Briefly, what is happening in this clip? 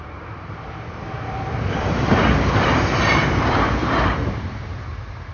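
Class 425 electric multiple unit passing at speed over the level crossing.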